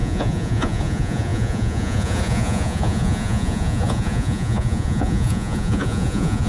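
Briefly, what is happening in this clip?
GMC Yukon Denali's V8 engine idling steadily, with scattered light clicks and taps.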